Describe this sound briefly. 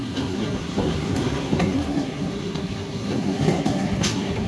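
Mercedes Econic refuse lorry with a Geesink rear-end compactor running, a steady low mechanical hum from the engine and hydraulics.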